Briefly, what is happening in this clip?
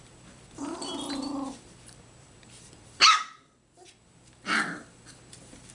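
Three-and-a-half-week-old puppies calling: a short low grunt.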